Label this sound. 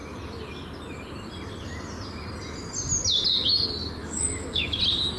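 bird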